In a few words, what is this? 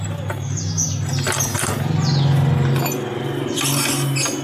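hand tools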